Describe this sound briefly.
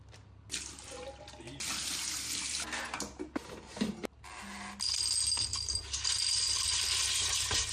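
Crunchy air-fried chickpeas tipped from the air fryer basket into a glass container.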